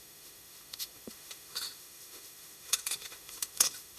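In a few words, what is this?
hand tools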